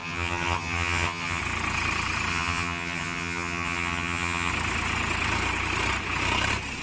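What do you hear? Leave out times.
Sonalika DI-50 tractor's diesel engine running hard under load as it strains to pull a hitched trolley out of water and mud, with the rear wheel churning the water. The engine note swells and dips repeatedly, with sharp knocks and splashes in bursts.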